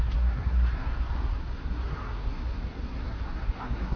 cologne, stadtgarten, soundmap, hauptweg, ende
stereofeldaufnahmen im september 07 mittags
project: klang raum garten/ sound in public spaces - in & outdoor nearfield recordings
hauptweg, ende gilbachstrasse